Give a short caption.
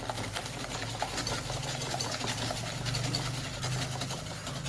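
Stainless steel balloon whisk beating eggs into creamed butter and sugar in a glass bowl by hand: a fast, even clatter of the wires against the glass.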